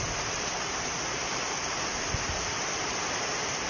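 Heavy tropical rain falling steadily on a yard and foliage: a constant, even hiss.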